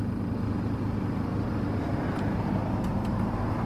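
BMW 520d's four-cylinder diesel engine idling, a steady low hum heard from inside the cabin.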